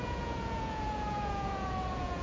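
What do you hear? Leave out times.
Floodwater roaring through a dam's open spillway gates, a loud, steady rush. Over it a siren sounds.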